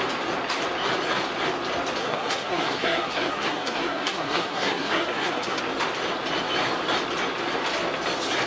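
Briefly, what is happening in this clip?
Old noodle-making machine running with a steady, rapid mechanical clatter.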